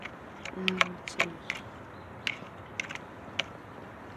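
Cats crunching dry kibble: irregular crisp clicks, a few a second.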